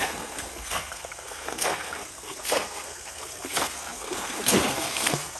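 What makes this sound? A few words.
water splash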